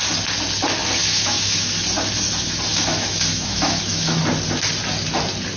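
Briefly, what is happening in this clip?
Mustard seeds, cumin, urad dal, chilli and curry leaves sizzling and crackling in hot oil in a small steel kadai, stirred with a wooden spatula: a tempering for coconut chutney.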